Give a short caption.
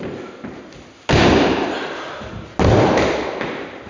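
Heavy thuds of a lifter's feet in weightlifting shoes landing on a hollow wooden plyometric box and on the wooden floor during box jumps. There are about five thuds.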